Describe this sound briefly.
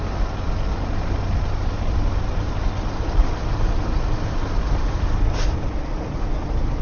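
Motorcycle riding noise at road speed on a KTM 390 Adventure X: wind rushing over the GoPro's microphone, with the single-cylinder engine and surrounding traffic underneath.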